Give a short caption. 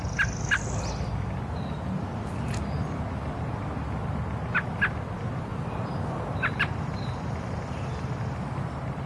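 Bird giving short, sharp call notes.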